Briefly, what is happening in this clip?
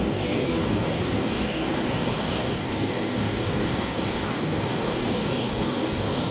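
Table saw with its dust collection running, a loud steady machine drone, as a board on a crosscut sled is fed through the blade.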